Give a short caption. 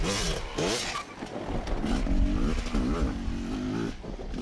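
Enduro dirt bike engines revving in repeated short throttle bursts, the pitch climbing and dropping again many times as the riders work the bikes over rough ground.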